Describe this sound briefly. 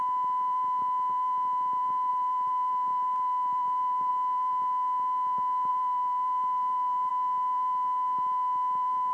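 Continuous 1 kHz television test tone, held at one steady pitch without a break, over faint hiss.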